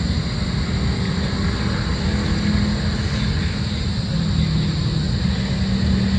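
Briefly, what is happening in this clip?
Evening outdoor ambience: a steady low rumble of distant vehicle engines, with a steady high-pitched insect drone above it.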